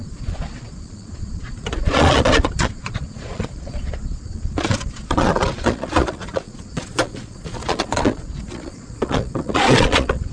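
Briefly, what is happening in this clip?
Gutter guard sections being handled and jammed into place along a roof gutter.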